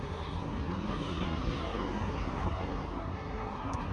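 Steady road noise of a car on the move: a low rumble with an even hiss over it.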